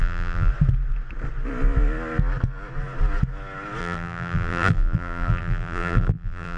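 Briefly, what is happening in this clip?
Motocross dirt bike engine revving up and down as it rides, with heavy wind rumble on a helmet-mounted microphone and frequent short knocks and clatter.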